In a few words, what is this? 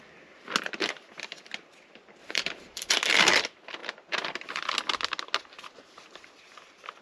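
food packaging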